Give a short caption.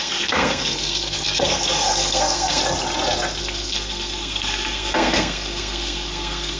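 Cumin seeds sizzling in hot oil in an aluminium pot, tempering for a cumin tadka: a steady crackling hiss.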